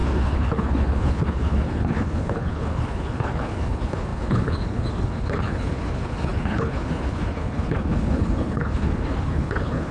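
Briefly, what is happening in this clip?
A basketball bouncing on an outdoor hard court: sharp, irregularly spaced bounces all the way through, over a steady low hum.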